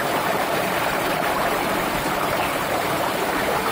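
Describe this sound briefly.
Shallow rocky stream running steadily, water spilling and trickling between boulders.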